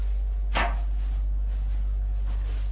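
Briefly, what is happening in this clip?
A steady low machine hum runs throughout, with occasional short scrapes of a hand tool working wet sand-cement floor screed.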